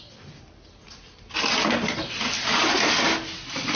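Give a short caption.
Small birds chirping on and off, short falling chirps.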